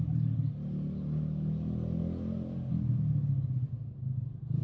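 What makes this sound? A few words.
train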